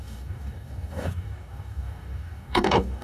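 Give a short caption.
A small metal cooking pot and its lids being handled: several sharp clinks and knocks of metal on metal and plastic at irregular intervals, over a low steady hum.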